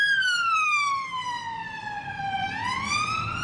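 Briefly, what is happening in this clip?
Police car siren wailing.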